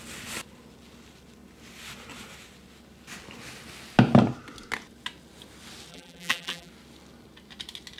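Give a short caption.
Hand-tool handling noise while cable ends are worked with pliers at a wall socket box.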